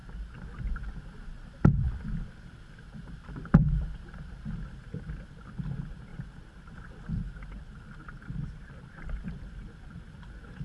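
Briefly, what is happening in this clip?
Canoe being paddled along a creek.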